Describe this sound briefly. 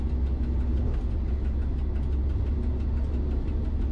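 MVTV-2 catenary maintenance railcar's diesel engine running and its wheels rolling on the track, a steady low rumble heard from the cab.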